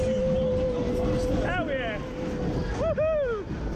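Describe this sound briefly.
Onboard a fairground Matterhorn ride at speed: steady wind buffeting on the microphone and the ride's rumble.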